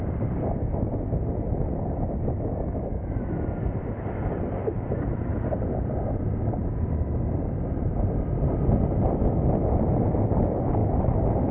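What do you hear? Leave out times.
Triumph Bonneville T100's parallel-twin engine running steadily on the move, mixed with heavy wind noise on the camera's microphone.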